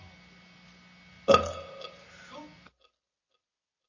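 About one and a half seconds in, a person makes a single short belch-like vocal noise, with a faint trailing bit just after, then dead silence.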